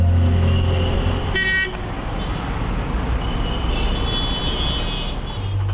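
Outdoor traffic noise with a brief car horn toot about one and a half seconds in. A steady low engine hum comes in near the end.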